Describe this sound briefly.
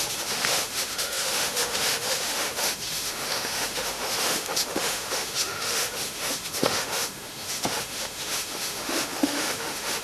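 Gloved hands rustling and crackling as they press ceramic fibre insulation blanket into a sheet-steel forge shell, with scattered small clicks and a few louder knocks of the metal.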